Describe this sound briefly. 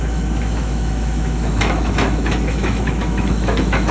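Hitachi EX120 hydraulic excavator's diesel engine running steadily under working load as it digs, with scattered sharp knocks and clanks from the machine at work.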